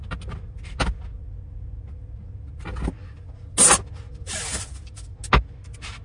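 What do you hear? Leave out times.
Workbench handling noise as a steel ruler and pencil are laid on and moved across a sheet.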